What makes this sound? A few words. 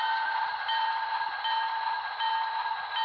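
model locomotive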